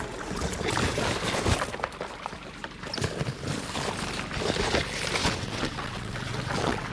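Fast canal water rushing and splashing around a small thermocol foam boat, heard from the GoPro riding on it, with irregular knocks and slaps as the boat bumps along; the loudest slap comes about one and a half seconds in.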